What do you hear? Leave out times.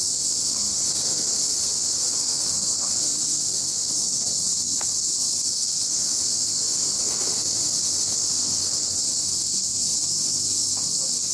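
Cicadas singing in a dense, steady chorus: a continuous high-pitched buzz that never lets up.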